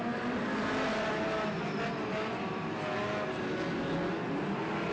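Several BriSCA F2 stock car engines running together as a pack of cars races through a bend, their overlapping notes rising and falling as the drivers lift off and accelerate.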